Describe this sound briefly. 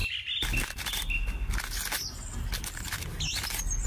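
Small birds chirping repeatedly, with short sharp cracks and crunches as a knife scores a pomegranate's rind and hands pry the fruit apart.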